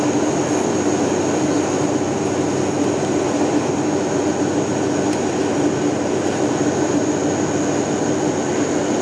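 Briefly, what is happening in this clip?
Steady cabin noise of an airliner in flight: engine and airflow drone, with a low hum and a thin, high steady whine over it.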